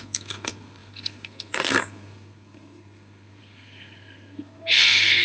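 Typing on a computer keyboard: a quick run of keystrokes, then one sharper key press about one and a half seconds in as the cell is run. A short hiss follows near the end.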